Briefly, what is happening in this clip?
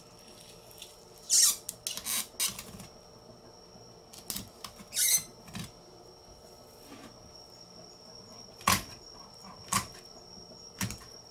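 Knife working along the bone of a small hiramasa (yellowtail amberjack) on a plastic cutting board.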